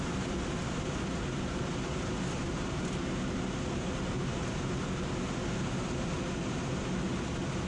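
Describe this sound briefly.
Steady rush of air over a Schweizer SGS 2-32 glider in engineless soaring flight.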